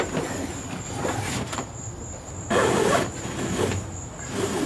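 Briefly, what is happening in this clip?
Short bursts of a cordless drill running, mixed with knocks and clatter of tools and parts during hands-on work in a car's interior.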